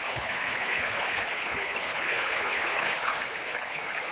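Heavy rain falling in a steady, dense hiss.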